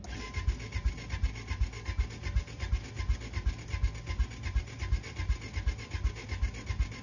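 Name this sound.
ATV engine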